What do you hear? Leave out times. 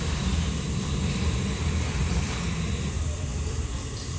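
Steady low rumble and rushing noise on a phone microphone muffled inside a fluffy glove, with no distinct event.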